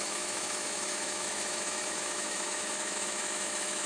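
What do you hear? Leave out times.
MAHO MH700C CNC milling machine running.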